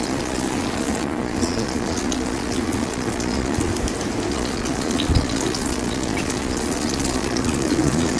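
Chicken seekh kababs shallow-frying in a little oil over a low flame: a quiet, steady sizzle with fine crackling. A soft knock about five seconds in, as steel tongs turn the kababs.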